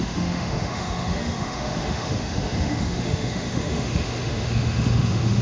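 Helicopter flying, a steady fast rotor beat over a rushing engine noise.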